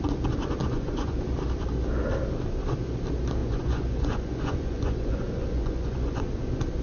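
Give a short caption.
The tip of a paint pen scratching in short strokes along the edge of a thin strip of laser-cut wood, with scattered faint ticks throughout.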